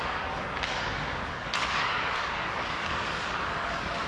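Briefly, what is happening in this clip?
Ice hockey play in a rink: a steady hiss of skates on the ice, broken by about four sharp knocks of puck and sticks.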